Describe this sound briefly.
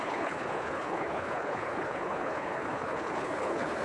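Ocean surf breaking on a sandy beach.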